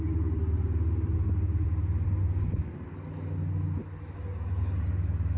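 Carrier Comfort 25HCE 3-ton heat pump outdoor unit running in heat mode, its LG scroll compressor and outdoor fan giving a low, steady hum. The hum swells and dips a few times, with brief drops about two and a half and three and a half seconds in.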